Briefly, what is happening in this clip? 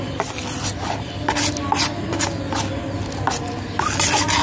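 A steel knife blade stirring white cement powder and water in a stainless steel plate: irregular scrapes and taps of the blade against the metal plate.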